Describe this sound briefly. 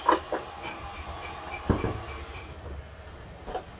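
Scattered clicks and knocks of a screwdriver and hands on a mixer grinder's plastic housing while the nuts holding its body together are being undone.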